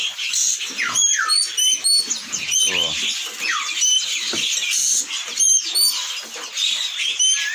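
Many caged songbirds chirping and whistling at once: a dense, overlapping chorus of short high notes and quick slurred calls, some of the same notes repeating again and again.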